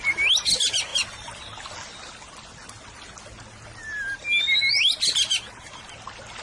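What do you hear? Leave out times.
Orange-headed thrush (anis merah) singing: a string of short, loud whistled phrases made of quick rising and falling glides and trills, with short pauses between them, over a faint steady hiss.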